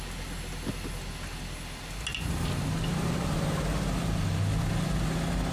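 Range Rover Sport (L494) engine working hard as the truck climbs a loose sand hill, rising in level about two and a half seconds in. A short click comes just before the rise.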